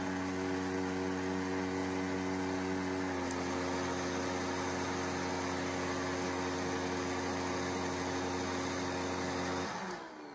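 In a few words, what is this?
vacuum cleaner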